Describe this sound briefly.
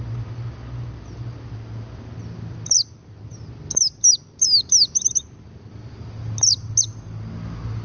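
Male Oriental white-eye of the buxtoni race ('pleci buxtoni') giving short, high, down-slurred call notes.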